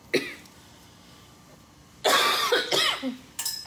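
A person coughing: one short cough about a third of a second in, then a louder bout of coughing about two seconds in that lasts about a second.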